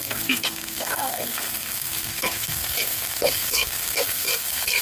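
Shredded cabbage and carrots sizzling in hot oil in a kadhai, stirred with a spatula that scrapes and clicks against the pan several times.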